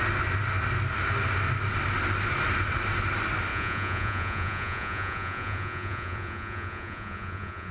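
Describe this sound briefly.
Snowmobile running at speed along a packed snow trail.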